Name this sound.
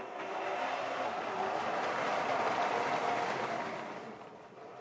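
model train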